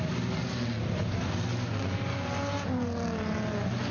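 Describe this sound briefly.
A field of dirt-track stock cars' engines running at race speed on the oval, several at once.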